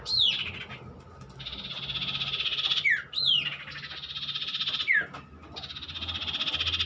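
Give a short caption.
Common iora (cipoh) singing.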